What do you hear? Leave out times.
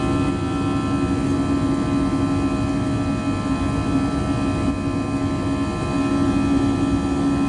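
Airbus A320-214 in the climb, heard inside the cabin by the wing: its CFM56-5B turbofan engines drone steadily, a strong low hum and several higher whining tones over rushing air.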